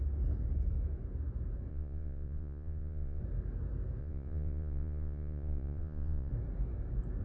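Steady low rumble of road and engine noise inside a moving car's cabin, with no sudden events.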